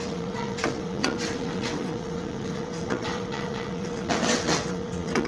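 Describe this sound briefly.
Corroded drill press quill being worked by hand: irregular metallic clicks and knocks.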